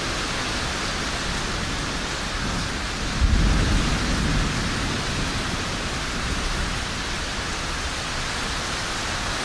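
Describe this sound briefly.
Heavy rain falling steadily, with several low rolls of thunder.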